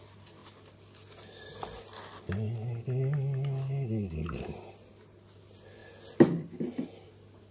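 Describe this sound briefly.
Scattered sharp clicks and knocks of metal needle-nose pliers and a plastic camera body being handled while working at corroded, leaked AA batteries stuck in a Canon T70's battery compartment, over a faint steady low hum.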